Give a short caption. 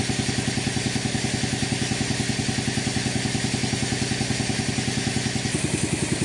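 Band sawmill's engine running steadily without cutting, an even mechanical hum with a fine regular pulse.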